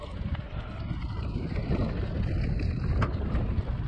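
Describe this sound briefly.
Riding noise from a Giant Reign E+ e-mountain bike descending a rough enduro trail: wind rushing over the microphone, tyres rolling over dirt and roots, and the bike rattling, with a few sharp knocks.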